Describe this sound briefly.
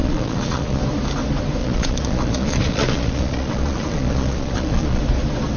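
Pen writing on paper: faint, irregular scratching strokes as a few words are handwritten, over a steady low hum.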